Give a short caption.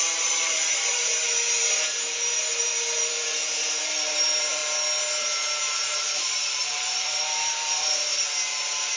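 Handheld angle grinder with a cutting disc running and cutting through a thin PVC wall panel, its whine dipping and rising in pitch as the disc takes the load.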